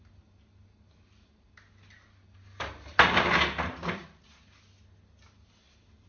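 Wooden bar stool dragged across a tiled floor: one loud scrape lasting about a second and a half in the middle, with faint broom sweeping around it.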